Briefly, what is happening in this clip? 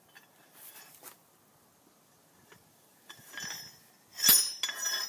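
Hand-operated log splitter driven into a wet, freshly cut maple round.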